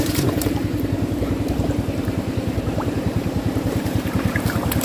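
Small boat's engine running steadily at low speed, a rapid even putter with a low hum.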